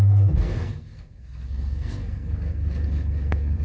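Otis elevator car setting off upward. A loud low hum stops suddenly about half a second in, and after a brief lull the low, steady rumble of the car travelling builds up. There is a single sharp click near the end.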